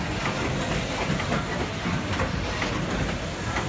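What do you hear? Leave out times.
Citrus packing-line machinery running: a steady mechanical clatter full of small irregular knocks and rattles, with a hiss.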